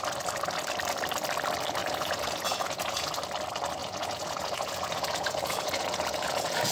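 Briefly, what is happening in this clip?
A pot of spinach soup boiling: steady bubbling with many small pops and crackles.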